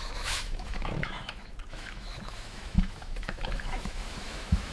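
Pugs snorting and snuffling as a Santa costume is handled on them, with fabric rustling and two low knocks about three and four and a half seconds in.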